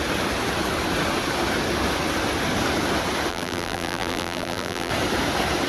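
Rushing mountain stream: a steady, even roar of fast water.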